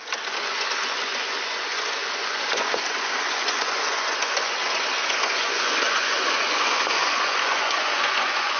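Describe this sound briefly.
Garden-railway model train running along the outdoor track, its wheels and motor making a steady rolling noise.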